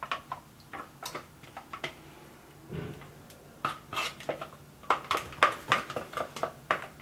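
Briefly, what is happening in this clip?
Spatula scraping and knocking against a plastic food-processor bowl while scooping thick avocado purée out of it.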